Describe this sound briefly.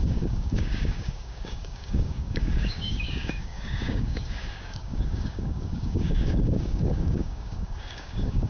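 Footsteps climbing concrete outdoor stairs, with wind rumbling on the phone microphone.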